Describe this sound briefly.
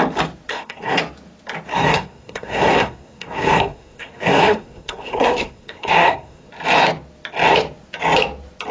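Bench grinder running and grinding a steel compass leg in several passes with short pauses, for a little over half the time.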